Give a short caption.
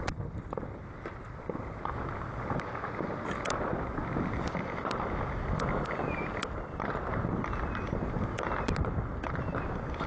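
Fireworks going off.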